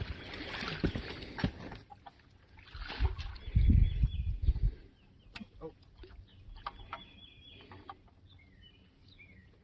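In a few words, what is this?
fish splashing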